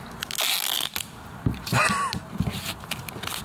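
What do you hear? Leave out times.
Duct tape being pulled off the roll in about five loud ripping bursts, between them crackling and rubbing as hands press and smooth the tape onto a car's door and window frame.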